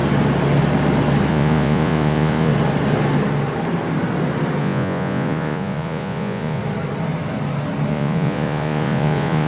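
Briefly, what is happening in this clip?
Electric fan running steadily.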